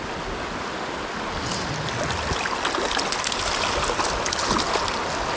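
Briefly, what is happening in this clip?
Creek current rushing steadily.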